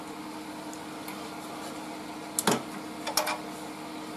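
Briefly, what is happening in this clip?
Scattered light clicks and small knocks of hands releasing the blade from the upper clamp of a Clarke Woodworker scroll saw and slackening its tension.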